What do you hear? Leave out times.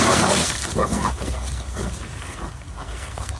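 Two Great Danes playing at a pond's edge.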